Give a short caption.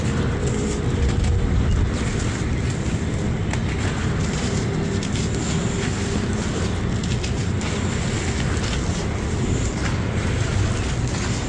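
Dry sand-cement chunks crushed and crumbled by hand, grit and powder falling onto a dusty pile.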